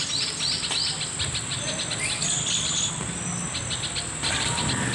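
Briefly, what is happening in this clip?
Outdoor ambience.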